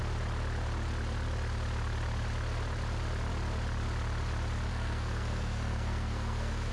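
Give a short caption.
Cessna 172's piston engine and propeller running steadily at low power on the ground.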